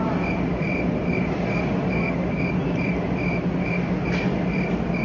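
Cricket chirping, a short chirp about three times a second, over a steady low hum.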